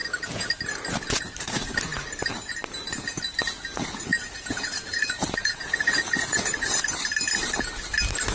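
Footsteps and rustling through dry hillside scrub, with a few sharp knocks and a faint, broken high tinkle in the background.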